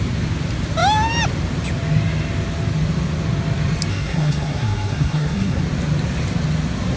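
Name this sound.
monkey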